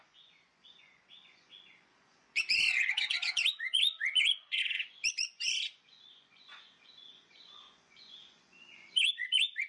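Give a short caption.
Orange-headed thrush singing.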